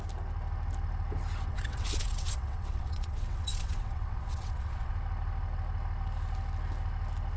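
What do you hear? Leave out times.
Pickup truck engine running steadily.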